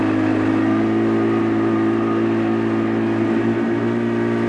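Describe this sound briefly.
Boat engines running.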